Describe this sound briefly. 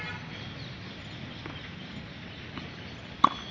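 Tennis ball pocks.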